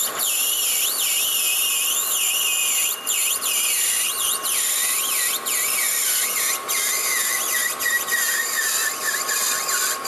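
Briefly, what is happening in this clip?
Metal lathe parting off a turned steam pipe ring: the parting tool cuts with a steady scraping hiss, a steady whine and a squeal whose pitch slowly falls as the cut goes deeper.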